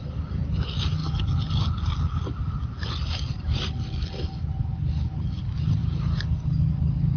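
Long-tailed macaques biting and chewing fruit close to the microphone: a run of crisp bites and scrapes between about one and five seconds in, over a steady low rumble.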